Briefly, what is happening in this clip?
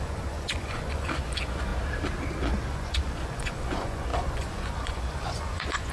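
Scattered small clicks and taps of cooked snail shells being handled and picked at, and a metal spoon against a steel tray.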